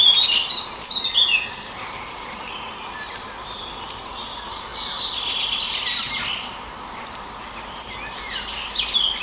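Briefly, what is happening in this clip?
Birds chirping and singing in several bursts of quick, stepping high notes over a steady faint hum.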